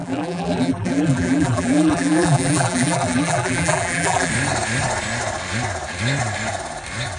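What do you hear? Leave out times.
Snowmobile engine revving hard in deep powder, its pitch rising and falling again and again as the throttle is worked.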